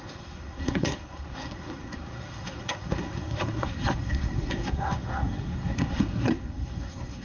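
Scattered sharp plastic clicks and knocks as hands pull at the air filter housing shell and its rubber intake boot, trying to free the old filter from the awkward airbox. The hits come irregularly, a few seconds apart, the loudest two near the end.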